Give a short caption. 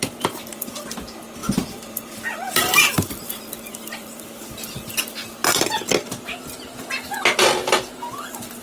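Kitchenware clattering: a frying pan, a plate and a glass pan lid knock and clink together in scattered short strokes while the cake is turned and covered, over a steady low hum.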